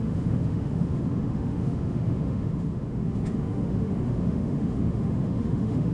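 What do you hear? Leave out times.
Steady low cabin noise of an Airbus A350-900 airliner in flight, from engines and airflow, at an even level.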